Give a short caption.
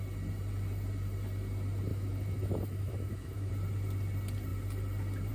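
Small hire motorboat's motor running steadily as the boat cruises slowly, a constant low hum.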